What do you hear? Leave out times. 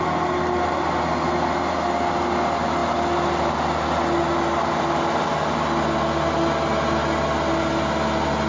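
Diesel engine of an old, sand-laden Mitsubishi Canter dump truck pulling hard up a grade.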